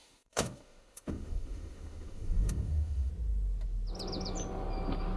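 A click about half a second in, then a car engine starts up and runs with a steady low rumble that builds over the next second or so. Near the end, birds chirp over it.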